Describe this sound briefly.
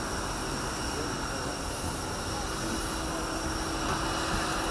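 Steady whine of jet aircraft engines running, several high unchanging tones over a continuous rushing noise, with a crowd's voices chattering underneath.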